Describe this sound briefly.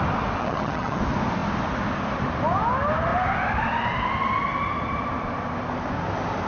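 Fire engine's Federal Signal EQ2B mechanical siren winding up and slowly coasting down.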